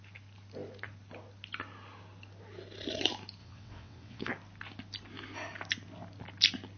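A person sipping a carbonated soda from a can and swallowing, followed by soft lip smacks and small mouth clicks while tasting it.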